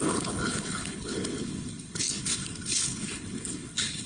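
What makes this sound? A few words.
rifle shot echo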